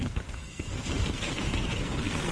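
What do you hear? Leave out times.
Mountain bike ridden fast down a dirt and stony forest trail, heard from a chest-mounted camera: tyres rolling over loose ground and the bike rattling, with a steady stream of knocks from bumps and impacts.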